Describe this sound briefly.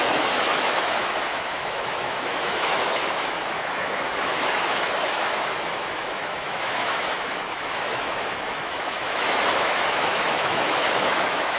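Wind and small waves on a shallow salt lake.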